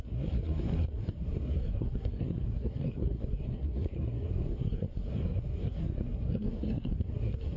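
Wind rushing over the microphone during paraglider flight: a loud, unsteady low rumble of wind buffeting, with a few faint short high beeps scattered through it.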